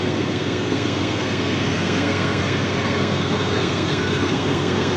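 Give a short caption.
A steady, unbroken engine drone with a low hum under a wide rushing noise, holding the same level throughout.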